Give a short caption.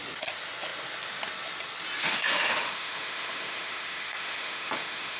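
Knife knocking and clicking against a wooden cutting board while a whole turkey is cut up and butterflied.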